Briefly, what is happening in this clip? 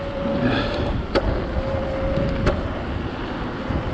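Mountain bike rolling down a trail.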